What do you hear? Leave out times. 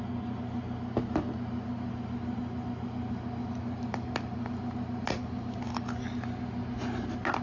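A handful of sharp, spread-out clicks and snaps from hands opening a toy surprise's plastic packaging, over a steady low hum.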